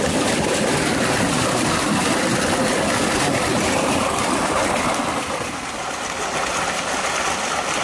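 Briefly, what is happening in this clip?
Water gushing from a solar-powered tubewell's discharge pipe into a brick channel.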